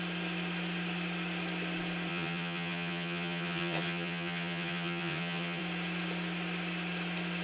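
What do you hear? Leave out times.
Steady droning hum of a running machine, unchanging throughout, with a few faint clicks from handling the LED neon strip and its plastic connectors.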